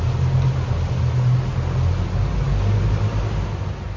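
Twin Yamaha 200 outboard motors on a 27-foot Grady-White running steadily under way, with a low drone whose pitch steps down a little about halfway through, over rushing water and wind.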